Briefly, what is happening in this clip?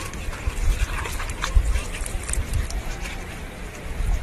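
Hands washing soil-covered chayote roots in water: irregular rubbing, small knocks and light splashing.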